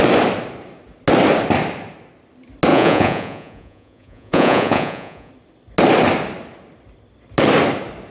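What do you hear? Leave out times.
Aerial fireworks bursting.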